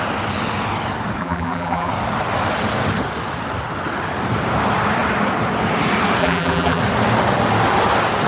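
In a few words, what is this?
road traffic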